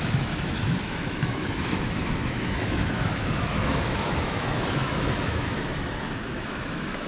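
Wind rumbling unevenly on the microphone, with waves washing on the shore underneath.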